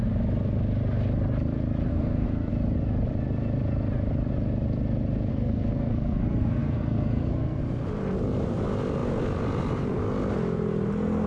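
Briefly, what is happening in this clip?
ATV engine running steadily.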